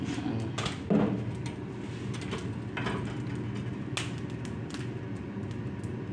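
Cooking oil heating in a frying pan on an electric coil burner, giving scattered small crackles and ticks over a low hum. A sharp knock about half a second in, and a fainter click about three and a half seconds in.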